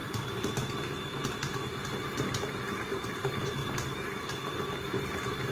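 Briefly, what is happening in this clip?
Electric stand mixer kneading a wet bread dough in its stainless steel bowl: a steady motor whine over a mechanical rumble, with occasional clicks.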